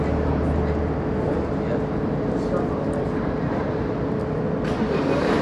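Street ambience: steady traffic noise with a constant hum, and faint, indistinct men's voices talking, with a brief swell in the noise about four and a half seconds in.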